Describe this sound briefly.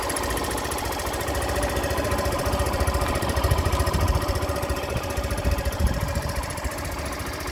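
Yamaha YS125's single-cylinder four-stroke engine idling steadily, with a few short clicks.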